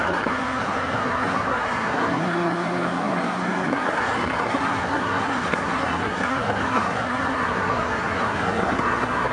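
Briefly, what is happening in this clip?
BMW engine's exhaust heard right at the twin tailpipes while driving. It is a steady drone whose pitch shifts several times as the revs change, under heavy wind and road noise.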